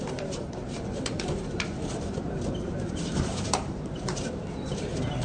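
Low murmur of a crowd outdoors, with scattered short sharp clicks and taps, and faint high chirps in the second half.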